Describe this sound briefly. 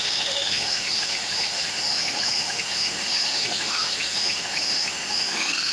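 Steady high pulsing chorus of calling frogs and insects, with brief buzzy trills now and then.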